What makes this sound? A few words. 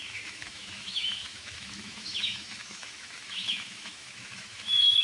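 stream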